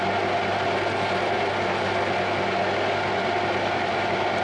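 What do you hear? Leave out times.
Metal lathe running steadily with a constant whine from its gears and drive, while a parting tool plunges into a small turned metal part.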